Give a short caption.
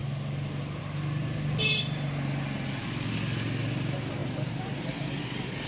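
Motor vehicles passing on the road.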